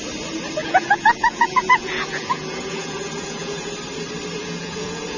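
Zipline trolley running along the steel cable with a steady whir. About half a second in, a bird gives a quick run of about seven short rising chirps, followed by two fainter ones.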